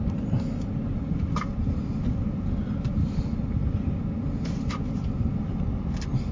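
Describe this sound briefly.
Steady low rumble of a CSX empty coal train rolling past, heard from inside a car, with a few short clicks and brief squeaks rising above it.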